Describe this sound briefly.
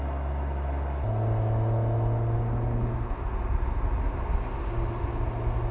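Mercedes-AMG CLS 53's turbocharged inline-six running under way.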